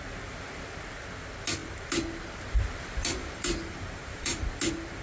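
Adjustable torque wrench clicking as it reaches its set torque while twisting an oil pump drive shaft: three sharp double clicks, starting about one and a half seconds in and a little over a second apart.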